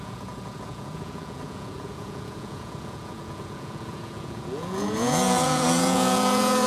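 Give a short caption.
Vintage racing snowmobile's two-stroke engine idling.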